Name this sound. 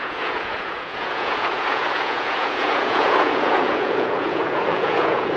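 jet aircraft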